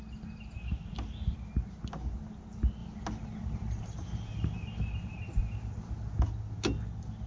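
Porsche 944 pop-up headlight motor humming steadily as its manual knob is turned past the fully-down position, the motor straining against it, with scattered light clicks.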